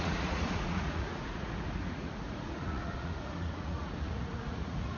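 Water splashing from a tiered outdoor fountain's jets, loud at first and dropping away about half a second in, leaving a quieter steady hiss and low rumble.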